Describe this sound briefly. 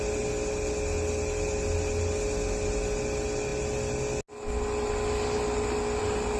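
Steady electrical hum with several fixed tones.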